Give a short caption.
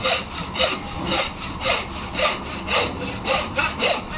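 Hand meat saw cutting lengthwise through a lamb's backbone in fast, even back-and-forth strokes.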